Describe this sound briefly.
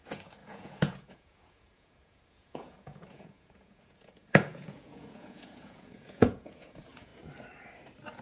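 A cardboard shipping box being cut open with a utility knife and its flaps pulled apart: a few sharp knocks and scrapes.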